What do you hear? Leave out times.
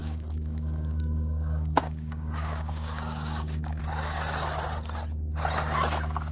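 RC crawler truck's tyres crunching and scraping over dry leaves and a tree root, in uneven stretches.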